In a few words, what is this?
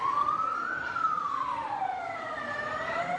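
siren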